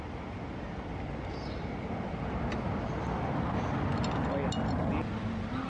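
Street traffic: a car going by on a narrow street, its rumble growing louder over a few seconds and cutting off about four and a half seconds in.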